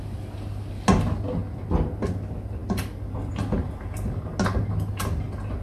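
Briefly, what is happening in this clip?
Masher knocking and scraping against a stainless steel pot while mashing cooked pumpkin.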